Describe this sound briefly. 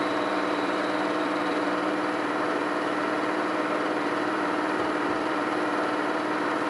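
Milling machine running with an end mill cutting an angle along the top edge of a metal block: a steady machining noise with a constant hum and a high whine.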